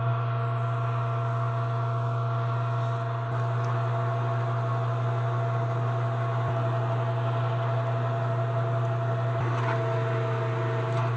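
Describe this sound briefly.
A machine-shop power tool running steadily, its motor humming with a few steady higher whining tones.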